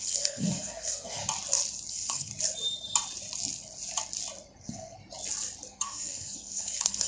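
A hand squeezing and mixing moist grated beetroot and cabbage batter in a steel bowl: faint, irregular wet squishing and rustling with scattered small clicks.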